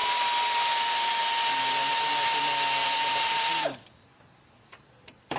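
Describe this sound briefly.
Cordless electric ratchet wrench undoing the bolt that holds the AC pipe to the compressor, its motor running with a steady high whine.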